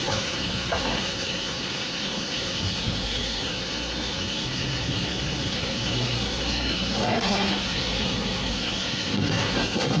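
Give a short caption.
Whole spices in their soaking liquid tipped into hot oil in a large aluminium pot.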